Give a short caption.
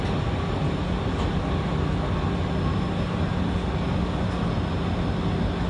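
Berlin U-Bahn IK18 train heard from inside the car while running: a steady rumble of wheels on rail and running gear.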